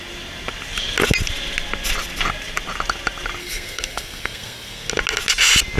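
Footsteps on a concrete floor and gear knocking and rattling as airsoft players move quickly. There are irregular sharp knocks, with a loud cluster about a second in and a denser clatter from about four and a half seconds in.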